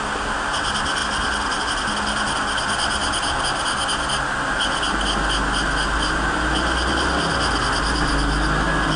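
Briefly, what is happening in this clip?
Felt-tip marker scratching on sketchbook paper in quick repeated strokes, colouring in a solid black area.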